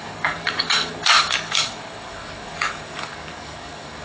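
Light plastic clicks and taps as a GoPro-style tripod mount adapter and its thumbscrew are fitted to a clear plastic action-camera waterproof case: a quick run of clicks in the first two seconds, then one more a second later.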